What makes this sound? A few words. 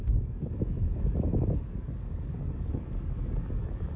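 car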